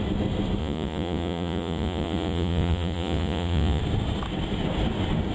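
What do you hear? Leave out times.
Steam tank locomotive in Thomas the Tank Engine livery working in the yard: a steady running noise with steam hissing from around the cylinders.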